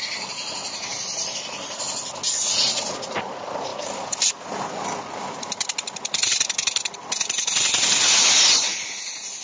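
Compressed air hissing from a truck's air system while its compressor is tested, over steady mechanical noise, with a run of rapid clicking in the middle and the loudest hiss near the end.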